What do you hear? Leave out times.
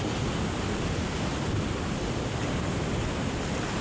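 River rapids rushing steadily over rocks close by: an even, continuous water noise with no break.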